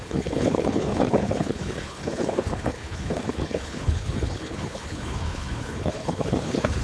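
Cold-room refrigeration condenser unit running with a steady low drone, overlaid by irregular gusty buffeting of wind on the microphone.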